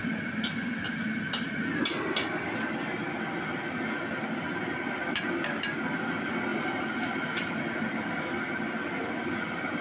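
Commercial gas wok burner running with a steady roar under a steel wok, while a metal wok spatula clinks and scrapes against the wok and a steel bowl a handful of times.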